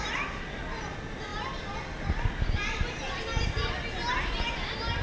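Young children's high voices chattering and calling out over the general talk of a crowd.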